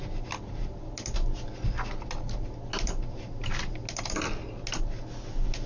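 Computer keyboard and mouse in use: irregular, sharp key taps and clicks, some in quick pairs, over a low, steady electrical hum.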